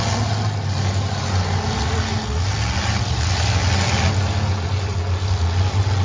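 The engines of several demolition derby cars running and revving together in a steady, loud, low rumble.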